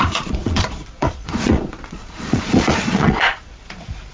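A wooden book press and a book being handled on a wooden tabletop: a string of short wooden knocks, clicks and rubbing, the loudest knock about three and a half seconds in.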